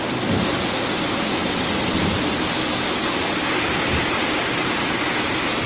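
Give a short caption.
Heavy downpour: a steady hiss of rain falling on roofs, with water streaming off the roof edge.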